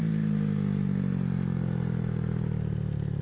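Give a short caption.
Honda Grom motorcycle's single-cylinder engine running under way, its revs falling slowly and steadily as the bike slows.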